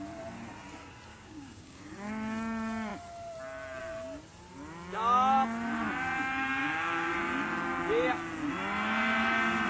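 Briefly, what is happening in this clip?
Weaned calves bawling: a string of long moos, several voices overlapping.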